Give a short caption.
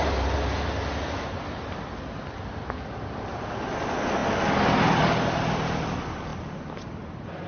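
CNG-powered Hyundai city bus at a stop: a high-pitched brake squeal as it pulls in.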